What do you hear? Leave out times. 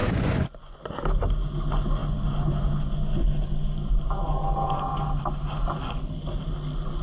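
Wind buffeting the microphone over water rushing and splashing along the hull of a Leopard 42 sailing catamaran under way.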